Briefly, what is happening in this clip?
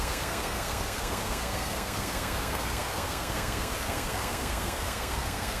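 Steady rain, an even hiss.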